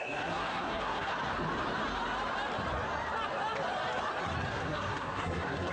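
Studio audience laughing loudly and continuously.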